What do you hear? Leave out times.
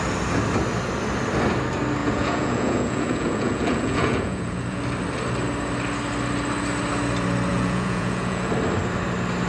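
Demolition excavator's diesel engine running continuously, its note swelling and easing as the machine works, with a few scattered knocks.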